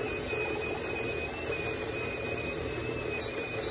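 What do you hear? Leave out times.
DeWalt cordless drill running steadily under load, boring a 5/8-inch wood bit into the garage wall. It is a continuous whine with a steady high tone throughout.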